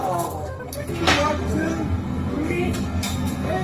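Diners' voices and laughter over a steady low hum from the extractor hood above the teppanyaki hotplate, with a single sharp clink a little over a second in.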